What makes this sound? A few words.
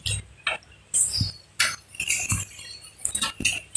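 clicks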